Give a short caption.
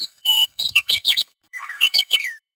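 A small bird chirping in three quick bursts of short, sweeping high notes, with a faint rustle between the first two.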